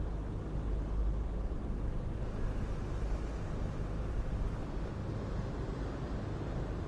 West Lighthouse, Battery Parade, UK - West Pier Lighthouse ...
West Pier Lighthouse Whitby ... lavalier mics clipped to bag ... soundscape from the top of the lighthouse ... student protest about climate change in the distance ...